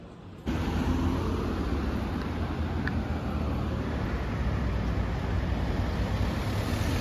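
Street traffic: cars driving through a city intersection, a steady engine and tyre rumble. It begins abruptly about half a second in and stops abruptly near the end.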